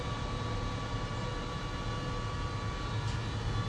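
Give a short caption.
Steady hum and rumble of a cable car cabin running along its cable, a low drone with a few held tones over it.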